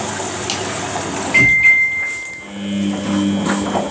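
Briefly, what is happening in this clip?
Samsung WF80F5E0W4W front-loading washing machine in its wash phase.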